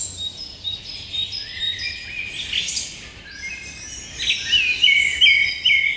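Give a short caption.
Several songbirds singing and calling at once.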